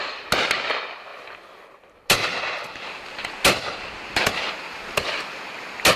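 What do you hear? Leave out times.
Shotgun shots at game birds, many in succession at irregular intervals, some close and loud and others fainter and farther off.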